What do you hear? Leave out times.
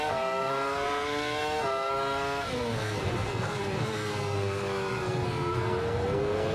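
Mercedes V10 Formula 1 engine in a 2004 McLaren, heard onboard at racing speed. The revs climb through quick upshifts, each marked by a sudden drop in pitch, and fall steeply on braking with downshifts into corners, several times over.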